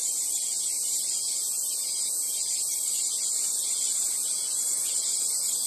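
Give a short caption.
Cicadas singing.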